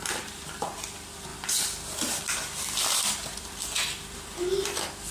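Off-camera handling sounds: a series of short rustles and scrapes, likely the plastic baking-soda bag being moved and folded away. The loudest comes nearly three seconds in.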